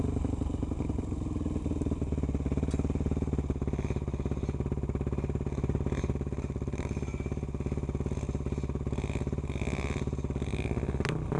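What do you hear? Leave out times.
Enduro motorcycle engine running.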